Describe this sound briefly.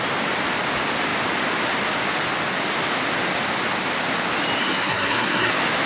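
A fast mountain river rushing over rocky rapids: a steady, even rush of white water.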